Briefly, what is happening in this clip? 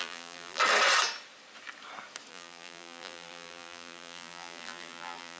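Foil-wrapped fish lifted from hot embers and set down on a steel plate.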